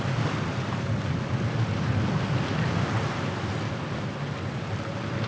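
Steady wind noise on the microphone over the continuous rush of the sea around a sailing catamaran under way.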